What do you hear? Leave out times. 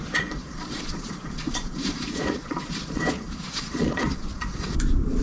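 Scattered light clicks and metallic clinks of vacuum pump parts being handled and set down on a workbench.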